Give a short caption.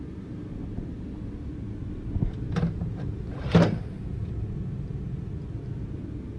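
A steady low rumble, with a few sharp clicks and one louder clank about a quarter of a minute in: metal clutch-pack parts of a John Deere 7320 IVT transmission being handled on the bench.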